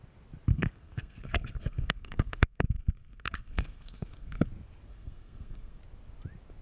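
A quick run of sharp, irregular knocks and clatters, densest in the first half and thinning out later, as a freshly caught blue peacock bass is unhooked and handled in the boat.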